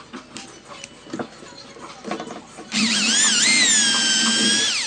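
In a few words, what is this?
electric drill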